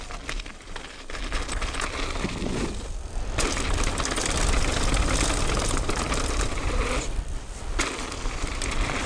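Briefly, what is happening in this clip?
Canyon Sender downhill mountain bike ridden fast over a rocky, gravelly trail: tyres crunching over stones, the chain and frame rattling with constant small knocks, under heavy wind rumble on the bike-mounted camera's microphone. The noise drops out briefly several times.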